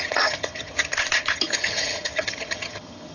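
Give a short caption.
Wooden spoon and chopsticks clicking and scraping against a ceramic bowl as the rice and salmon are stirred and scooped.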